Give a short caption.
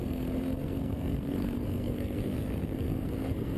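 Honda XR400's single-cylinder four-stroke engine running at speed on loose gravel, its steady engine note heavily mixed with low rumbling road and wind noise.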